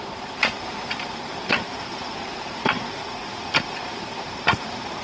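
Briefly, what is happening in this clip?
A hand digging tool striking into loose red soil.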